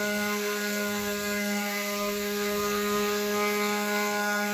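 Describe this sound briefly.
Electric random orbital sander running against a wooden record-player case, heard faintly as a steady motor hum with a light hiss.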